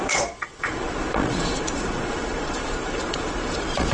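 A few sharp clinks of kitchenware at a pot on the stove: a loud one shortly in, a brief dropout, two lighter ones about a second in, then a steady faint background hum.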